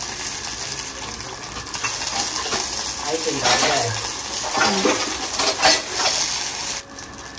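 Fish pieces frying in oil in a small black iron kadai, sizzling, while a perforated steel skimmer scrapes and clinks against the pan as they are turned. The loudest clinks come about five and a half seconds in, and the sizzle falls away near the end as the fish is lifted out.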